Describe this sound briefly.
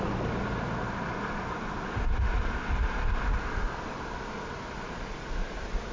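A vehicle passing by.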